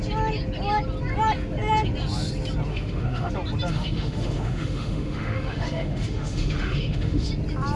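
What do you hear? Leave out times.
Running noise of the Vande Bharat Express electric train set heard from inside the coach.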